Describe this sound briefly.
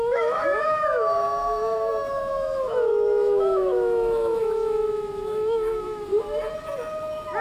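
A pack of wolves howling in chorus: several long, overlapping howls that slide down in pitch.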